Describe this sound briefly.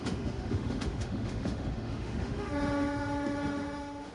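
Narrow-gauge toy train running with a steady rumble and clatter of wheels over rail joints.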